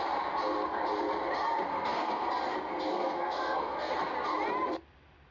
Sound effects > Human sounds and actions
Event gathering
people networking at event.
event, gathering, community